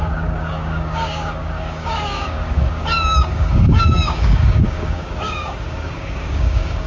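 A bird calling about five times, with short, harsh, downward-bending honking notes, most of them in the first half. Under it, low wind rumble on the microphone gusts loudest about three and a half seconds in.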